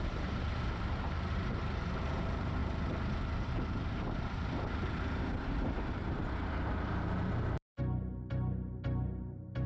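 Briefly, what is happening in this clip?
Small engine of a motorized tricycle running under way, its pitch rising and falling with throttle and gear changes, with road and wind noise throughout.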